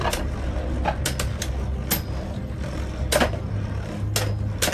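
Two Beyblade Burst spinning tops, Ultimate Valkyrie and Rage Longinus, whirring on the floor of a plastic Beyblade stadium, with a steady low hum and sharp clacks each time they hit each other or the stadium wall. The clacks come at uneven intervals, and the loudest cluster comes near the end.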